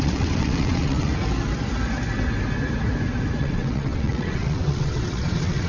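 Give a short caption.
Automatic car wash heard from inside the car.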